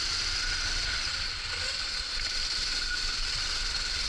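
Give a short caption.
Racing kart engine running hard, recorded from the kart's onboard camera, with a steady high note over a rush of wind and road noise.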